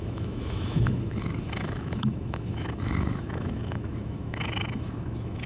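Domestic cat purring steadily right at the microphone, its fur brushing and bumping against the camera in rustling patches, with one sharp click about two seconds in.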